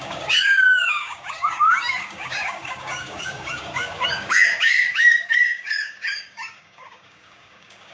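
American Pit Bull Terrier puppies whining and yelping in a quick run of short, high cries, dying down near the end.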